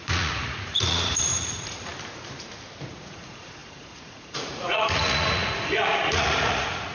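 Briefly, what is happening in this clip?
A basketball bouncing now and then and sneakers squeaking on a hardwood court, each impact echoing through a large, mostly empty sports hall.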